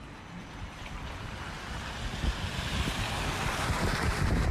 Sound effects > Vehicles
Bus coming in towards the microphone, Recorded with iphone-8 microphone
BUS, tires